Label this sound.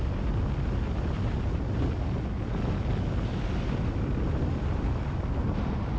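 car wind noise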